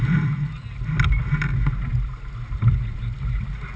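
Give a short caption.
J/24 keelboat sailing upwind in chop: gusty wind rumble on the microphone and the wash of water along the hull, with scattered sharp knocks and clicks.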